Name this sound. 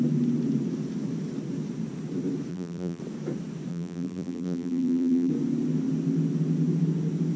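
trolling motor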